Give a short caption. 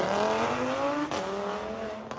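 Cars accelerating hard past a crowd, one after another, each engine rising steadily in pitch as it revs up.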